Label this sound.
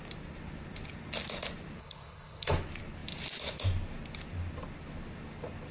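desoldering tools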